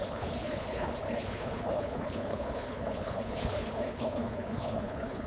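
Potter's wheel spinning with a steady hum, with faint, scattered wet squelches and clicks from hands working soft clay on it.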